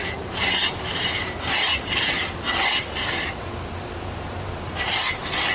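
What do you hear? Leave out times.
Hand saw cutting through a wooden post with back-and-forth strokes. A few scattered strokes come first.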